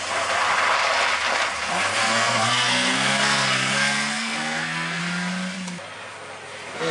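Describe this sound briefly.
Two rally cars pass on a loose gravel stage, one after the other, their engines revving hard with rising and falling pitch through the gear changes. Between and behind the engines comes the noise of tyres on loose gravel.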